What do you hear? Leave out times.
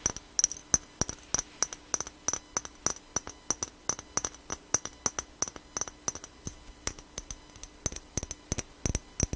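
Fingernails tapping fast and unevenly on a clear spray bottle held close to the microphone.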